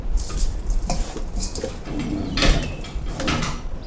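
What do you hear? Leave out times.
Sliced eggplant being handled and turned over in a stainless steel bowl.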